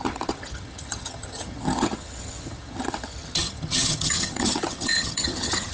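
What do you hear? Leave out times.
Irregular clinks and crackly rustling from a ceramic bowl of dry cereal flakes as the flakes are stirred and picked at.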